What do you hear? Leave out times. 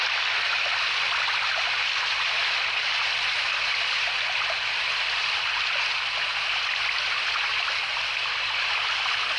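Small stream running over stones: a steady sound of flowing water.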